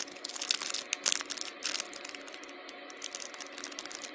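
Small bag crinkling as it is opened and handled, in irregular crackles that thin out after about two seconds.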